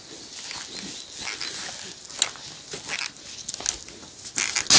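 Footsteps on dry grass and fallen leaves, light crackles with a sharper click partway through, then a short, loud rustle near the end.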